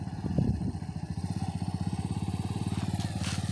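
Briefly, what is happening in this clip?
Yamaha dirt bike's engine running steadily with a regular pulse, growing gradually louder as the bike comes up close.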